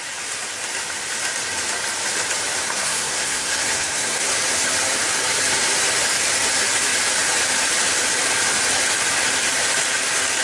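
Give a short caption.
N-scale model electric trains running along the layout track.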